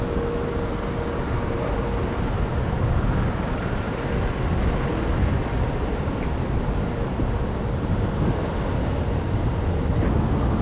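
Steady city street noise: a low rumble of road traffic, with no single event standing out.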